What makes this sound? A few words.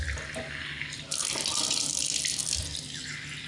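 sink tap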